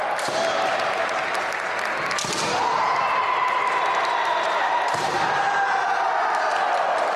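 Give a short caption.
Kendo fighters' kiai, long drawn-out shouted cries rising and falling almost without a break, echoing in a sports hall.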